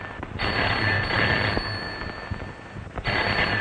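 Desk telephone bell ringing in repeated long rings: one ring ends just after the start, another runs from about half a second to two seconds in, and a third begins near the end.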